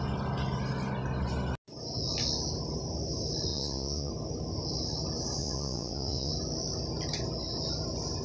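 A steady low engine hum that cuts off suddenly about one and a half seconds in. After it, a high droning of insects that swells and fades every second or two, over a low background rumble.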